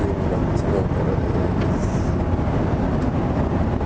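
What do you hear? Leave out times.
Steady cabin noise of an Airbus A350-1000 airliner in flight: an even, unchanging low rumble of engines and airflow. A few faint clicks of tableware being handled sit on top of it.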